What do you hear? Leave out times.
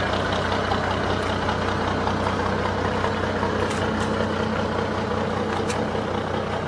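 Pickup truck idling with a steady mechanical hum while the rig on its bed swings a large folded speaker wall upright.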